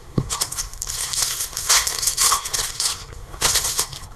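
Trading-card pack wrappers being torn open and crinkled, with a few sharp clicks as cards and packs are handled.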